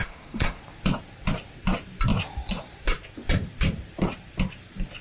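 Hand potato masher knocking against the bottom of a pot as boiled russet potatoes are mashed, about two to three sharp knocks a second in an uneven rhythm. Faint sizzling from a simmering pan sauce runs underneath.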